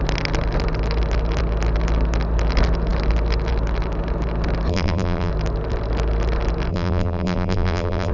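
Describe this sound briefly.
Troller 4x4 driving on a dirt road.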